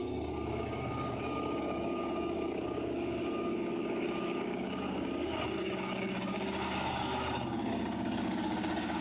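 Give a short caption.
Caterpillar 6090FS hydraulic mining shovel's twin diesel engines running steadily while the machine swings, with a steady high-pitched tone over the low engine hum.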